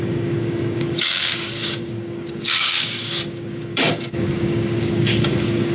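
Two short, noisy bursts from a hand tool working fasteners on top of a car engine, each about half a second long and a second and a half apart, followed by a single sharp click. A steady hum runs underneath.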